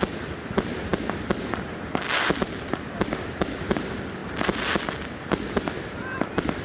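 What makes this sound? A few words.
fireworks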